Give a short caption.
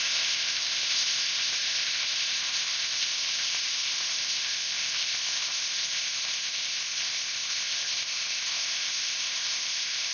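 Sliced onions, red bell pepper and mushrooms, later joined by raw beef strips, sizzling in a hot oiled frying pan: a steady hiss.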